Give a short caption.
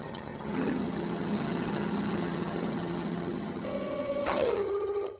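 Dubbed heavy-vehicle engine sound for a toy tracked truck, running and revving up and down.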